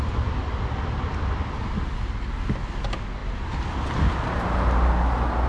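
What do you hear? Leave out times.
Mercedes-Benz C 220 d's 2.0-litre four-cylinder diesel and its tyres on the road while driving.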